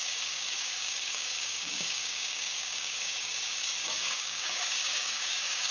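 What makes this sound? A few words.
frying food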